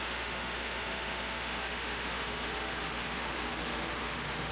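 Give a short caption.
Seawater aquarium's pump and water circulation: a steady rushing hiss of moving water over a low, even motor hum.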